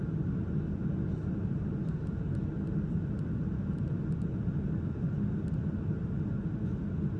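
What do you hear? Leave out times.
Steady low cabin rumble inside a Boeing 787-9 airliner in flight, an even, unchanging noise with most of its weight in the low range.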